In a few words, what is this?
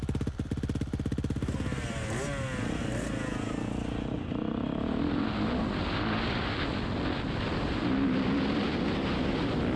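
motorcycle engine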